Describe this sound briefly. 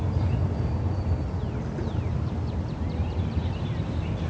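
Outdoor background noise: a steady low rumble with a few faint, thin high chirps and tones above it.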